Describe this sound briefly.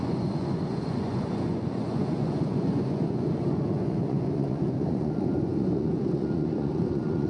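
The four Wright Cyclone radial piston engines of a B-17 Flying Fortress running as it taxis, with a steady propeller drone that grows slowly louder.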